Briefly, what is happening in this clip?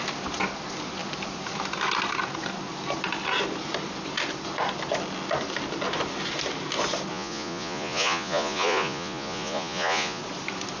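Tupperware plastic containers clattering as a baby's hands pull and knock them about on a cabinet shelf, some tumbling to the floor.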